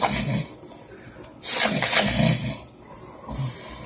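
A man's heavy, rasping, snore-like breathing as he lies unconscious after a full-blown seizure, three slow noisy breaths about a second and a half apart, the middle one loudest. This is stertorous breathing typical of the postictal phase.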